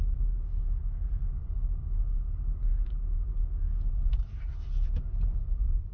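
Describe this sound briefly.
Low rumble of engine and road noise heard from inside the cabin of a 2009 Nissan Versa SL accelerating hard down a street, steady throughout.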